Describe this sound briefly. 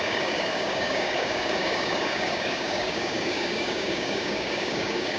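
An electric-hauled intercity passenger train running steadily at speed, heard from the rear of the train: an even rolling rumble of wheels on rails.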